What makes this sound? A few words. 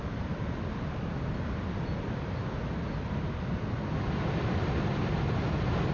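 river weir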